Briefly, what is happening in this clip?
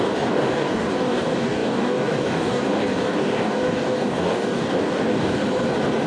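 A freight train of open-top coal hopper cars rolling past at steady speed: a continuous rumble of wheels on rail, with faint steady ringing tones over it.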